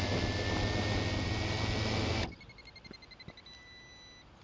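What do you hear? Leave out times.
A motor running very close to the microphone starts abruptly.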